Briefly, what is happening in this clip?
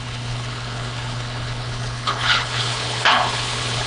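Thinly sliced steak sizzling on a Blackstone flat-top griddle while two metal spatulas chop and turn it.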